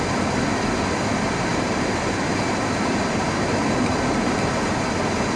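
Steady running noise of a moving car: engine and tyre rumble on the tarmac, even and unchanging throughout.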